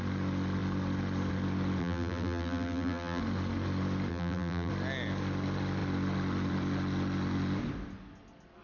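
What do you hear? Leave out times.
McLaren Senna's twin-turbo V8 idling steadily after start-up, a deep, even running sound.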